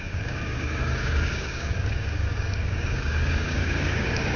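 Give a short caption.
Yamaha Fazer 250's single-cylinder four-stroke engine running as the motorcycle rides through traffic on a wet road, under a steady rush of wind and road noise.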